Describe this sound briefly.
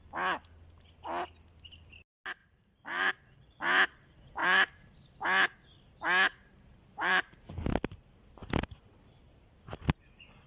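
A live decoy hen duck quacking in runs of about six or seven loud, evenly spaced quacks, with a shorter run and a few single quacks between; this is the hen calling to draw in drakes.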